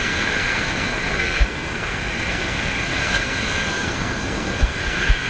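Small waves breaking and washing over a shingle beach: a steady rushing hiss, with three brief low thumps.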